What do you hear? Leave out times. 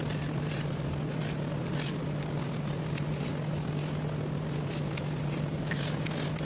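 Marker scribbling on a paper challenge card as small circles are coloured in: a string of faint, short scratchy strokes, irregular in rhythm, over a steady low hum.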